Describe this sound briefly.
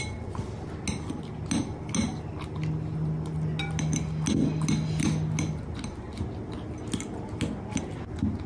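Metal fork beating eggs in a glass bowl.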